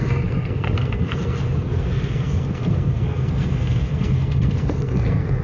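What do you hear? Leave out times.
Steady hum of a small Toyota hatchback's engine heard from inside the cabin, with the low rumble of its tyres rolling over dirt ground.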